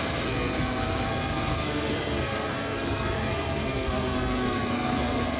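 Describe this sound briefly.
AC servo motor on a Mitsubishi MR-J3-350A servo drive running on the test bench: a steady whirring hum with faint whining tones. Its speed is being set by an analog voltage command.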